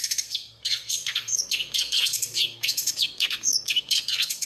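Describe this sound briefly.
Long-tailed shrike (cendet) singing: a fast, varied chatter of scratchy high notes.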